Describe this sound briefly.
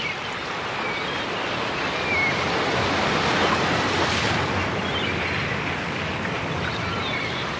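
Recorded ocean surf.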